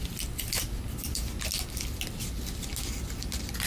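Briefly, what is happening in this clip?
Tape being pulled, torn and pressed around plastic drinking straws.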